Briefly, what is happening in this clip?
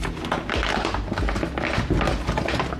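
Thin plastic ration pouch crinkling and rustling as hands work it open and pull out a clear zip-lock bag of packets.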